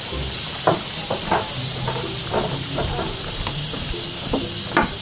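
Tropical forest ambience: a steady high insect drone, with a few short chirps.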